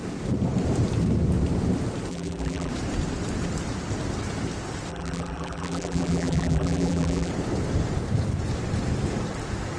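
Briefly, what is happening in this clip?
Thunder rumbling over steady, heavy rain.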